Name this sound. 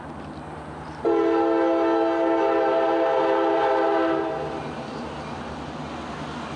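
train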